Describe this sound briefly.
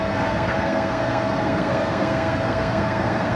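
Steady hiss with a thin constant whine in it, no handling sounds or knocks.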